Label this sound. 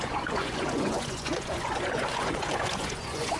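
birds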